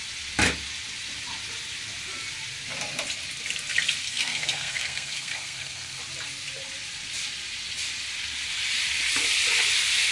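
Raw chicken pieces sizzling in hot oil and masala in a wok, with one sharp knock about half a second in and some light clatter a few seconds later. Near the end the sizzle grows louder as the chicken is stirred with a wooden spoon.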